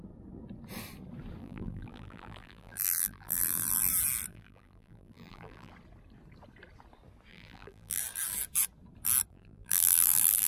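Fly reel's click-and-pawl ratchet buzzing in about six bursts, the longest about a second, while a large white-spotted char pulls against the line during the fight.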